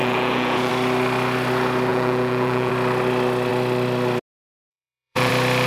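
Single-cylinder engine of a walk-behind lawn mower running steadily on paint thinner (mineral spirits), running great. The sound cuts out to silence for about a second, about four and a half seconds in.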